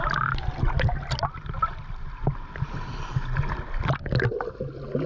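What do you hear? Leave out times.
Water splashing and sloshing around a waterproof camera at the surface.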